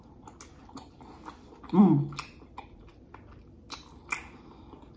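Close-up mouth sounds of chewing a forkful of rice and chicken al pastor, with many small wet clicks and smacks. About two seconds in comes a short hummed 'mm' with a falling pitch, the loudest sound, and two sharper smacks follow near the end.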